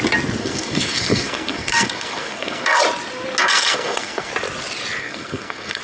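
Metal ladle stirring and scraping thick chicken curry in a blackened iron kadai: four sharp scrapes of metal on the pan, some with a short metallic ring, over a faint sizzle of the simmering gravy.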